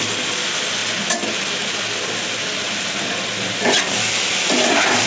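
Hot oil and masala sizzling steadily in a kadai as boiled green jackfruit pieces are tipped in and stirred with a spatula, with two sharp knocks of the spatula against the pan, one about a second in and one near four seconds.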